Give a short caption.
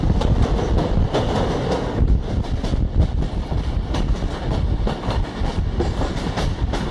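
Train running with a heavy rumble and irregular clatter of wheels over the rails.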